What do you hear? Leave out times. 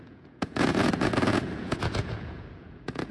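Daytime fireworks shells bursting overhead in quick succession.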